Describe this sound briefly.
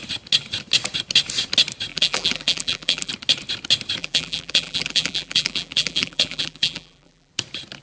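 Gear teeth being cut on a lathe by a broaching tool scraping through a blue gear blank, a rapid run of short, sharp scratchy cutting strokes.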